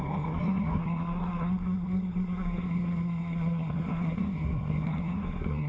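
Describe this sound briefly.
Motorcycle engine running under way.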